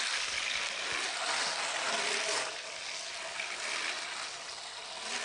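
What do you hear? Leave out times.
Longboard wheels rolling and sliding on asphalt during pendulum slides: a rough hiss that swells and fades with each slide, now and then with a thin squeal.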